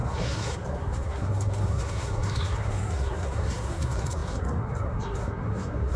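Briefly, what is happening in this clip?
Farmyard ambience: a steady low rumble, scattered small clicks, and a few faint bird chirps.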